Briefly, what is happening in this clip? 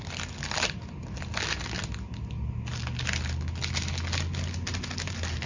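Crinkly plastic snack wrapper being crumpled and torn open by hand to get at a packaged brownie cake.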